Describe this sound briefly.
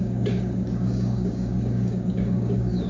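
Red silicone spatula scraping batter out of a plastic blender jar: faint scrapes and a few light clicks, with a brief squeak, over a steady low hum.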